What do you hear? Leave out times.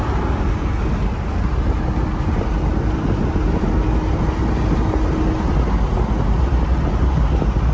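Steady road and engine noise of a sports car cruising at highway speed, heard from inside the cabin and heaviest in the low end.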